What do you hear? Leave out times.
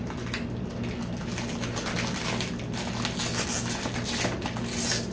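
A crinkly plastic snack wrapper being handled and pulled open by hand.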